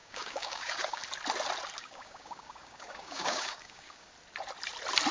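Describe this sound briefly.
Shallow muddy water sloshing and splashing in irregular bursts as a person wades through it and churns it with the hands.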